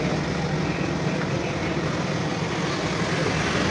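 Street traffic: motor scooters riding past, a steady hum of small engines and road noise.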